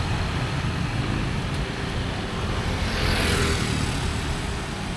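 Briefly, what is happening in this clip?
Road traffic passing close by.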